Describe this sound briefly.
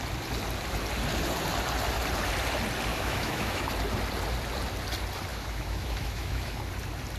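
Small waves washing and lapping over black basalt rocks at the water's edge.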